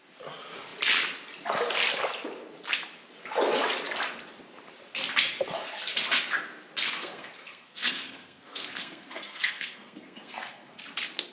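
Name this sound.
footsteps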